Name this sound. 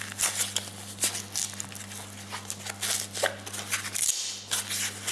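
knife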